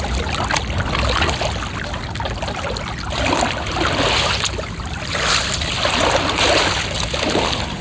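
Double-bladed kayak paddle dipping and pulling through the water, with water trickling and splashing off the blades in uneven swells every second or two.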